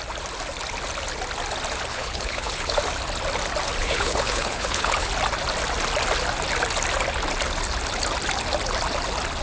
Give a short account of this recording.
The Loing river flowing early on the morning.